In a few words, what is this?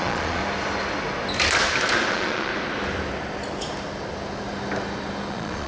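impact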